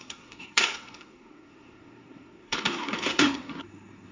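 Baatis turned by hand on the metal wire rack of a baati oven: a few light clicks, then a sharp tap about a second in. A short burst of clicking and rattling follows near three seconds in.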